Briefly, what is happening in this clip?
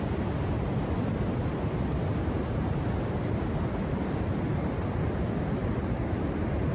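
Ocean surf breaking some way off: a steady wash of noise with no single wave standing out.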